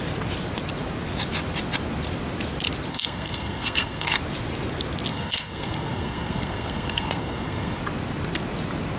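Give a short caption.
Small kitchen knife cutting firm guava fruit: scattered sharp clicks and cuts with pauses between them.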